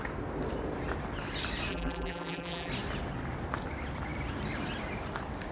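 Footsteps on a walking track, soft scattered clicks, over a faint steady low hum of outdoor ambience. A bird chirps a few short notes about one and a half to three seconds in.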